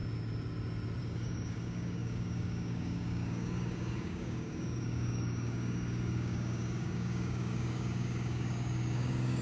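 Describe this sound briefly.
John Deere tractor's diesel engine running hard under load, pulling a weight-transfer sled, with a steady engine note and a high whine that climbs slowly through the pull.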